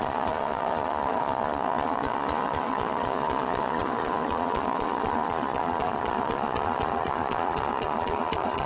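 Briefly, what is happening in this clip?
Single-cylinder Lister-type 12 HP diesel engine running steadily with a rapid, even beat while driving an irrigation water pump.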